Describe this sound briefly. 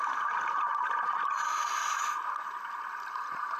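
Scuba diver breathing through a regulator underwater.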